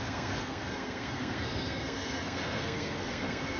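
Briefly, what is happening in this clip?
Double-stack intermodal container freight train rolling steadily past at a grade crossing, the wheels of the cars running over the rails.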